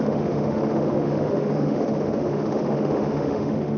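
Lockheed XH-51 rigid-rotor helicopter hovering: steady engine and rotor noise over a constant low hum.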